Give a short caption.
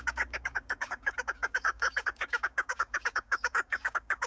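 Chukar partridge calling.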